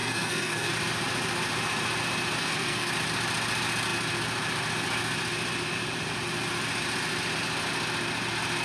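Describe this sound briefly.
Krone BiG X 700 forage harvester chopping maize, its engine and chopping drum running steadily at work, with the tractor alongside also running.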